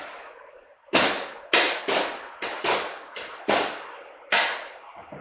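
Eggplant being slid by hand across a stainless steel mandoline slicer: about nine quick slicing strokes in a row, each a sharp swish that fades.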